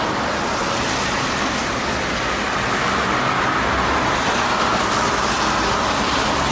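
Road traffic: a steady hiss of tyres on the road, growing louder past the middle as a car passes, then easing.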